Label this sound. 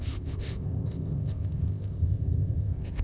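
plant rustling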